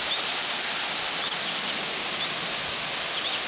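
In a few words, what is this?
bird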